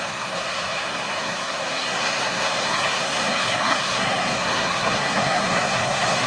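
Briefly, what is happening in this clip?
Case IH 2388 Axial-Flow combine harvesting canola: its engine and threshing machinery run steadily under load with constant whining tones, growing louder as it draws nearer.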